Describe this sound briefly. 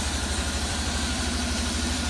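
The engine driving a band sawmill running steadily between cuts, with a regular low throb and a hiss over it; the saw is not cutting.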